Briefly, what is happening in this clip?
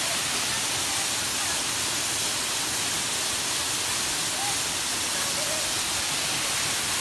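Waterfall pouring into a plunge pool.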